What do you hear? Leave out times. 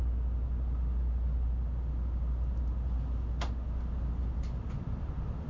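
Steady low rumble of a Shinkansen bullet train's cabin as the train runs.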